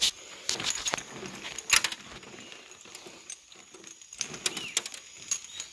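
A nylon cast net being gathered up and folded over the arm, with scattered light clicks and rattles from its lead sinkers knocking together, and a short swish near the end as the net is swung out to be thrown.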